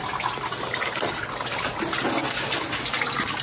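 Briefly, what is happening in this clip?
Engine coolant trickling out of a drained plastic radiator, a steady soft running of liquid.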